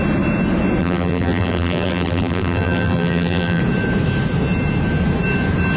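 CN mixed freight train passing close by behind two leading diesel locomotives: a loud, steady rumble of engines and rolling cars, with a faint thin high whine over it.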